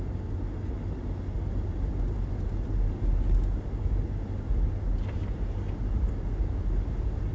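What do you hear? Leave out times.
Car driving at steady road speed, heard from inside the cabin: a low, even rumble of tyres and engine, swelling slightly a couple of times.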